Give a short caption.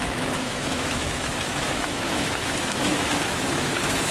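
A group of mountain bikes riding past close by on a sandy trail: tyres hissing and crunching over sand and grit, with scattered clicks.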